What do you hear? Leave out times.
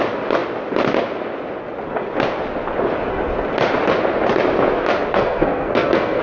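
Rockets and firecrackers set off all across a town, heard from a distance: a dense, unbroken run of bangs and pops, near and far, over a steady background crackle.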